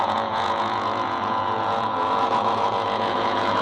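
Harley-Davidson V-twin motorcycle engine running at high revs, its pitch steady and then rising near the end.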